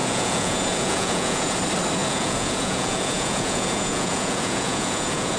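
Steady jet engine noise: an even rushing sound with a thin high whine over it, unchanging throughout.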